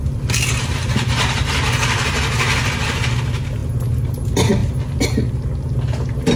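Seasoning shaken from a shaker onto chips: a dry rustling hiss for about three seconds, then a few light clicks and clinks, over a steady low hum.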